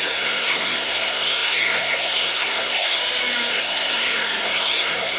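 Electric hand-held stick blender running, puréeing chopped tomatoes and vegetables in a plastic bucket: a steady motor whine that wavers slightly in pitch as the blade works through the food.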